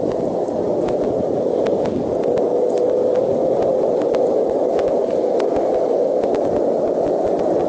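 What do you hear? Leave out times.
Steady rushing noise picked up by the nest camera's microphone, centred low in pitch, with no distinct events.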